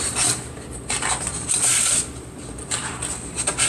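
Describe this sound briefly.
Pages of a hardcover picture book being turned and flipped by hand: paper rustling in several short bursts.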